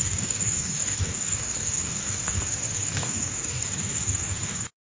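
Crickets chirring in one steady high-pitched trill, with a faint low rumble beneath; it cuts off suddenly near the end.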